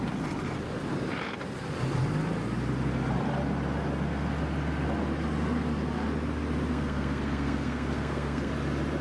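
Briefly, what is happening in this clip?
Modified Nissan 4x4's engine revving up and down in a series of short rising pushes.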